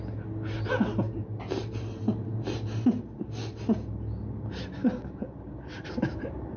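A man chuckling in short breathy bursts, with puffs and exhalations as he smokes a cigarette, over a steady low hum.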